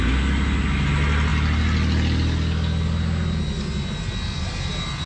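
A motor vehicle's engine running close by, a loud steady low drone that cuts off suddenly about five seconds in.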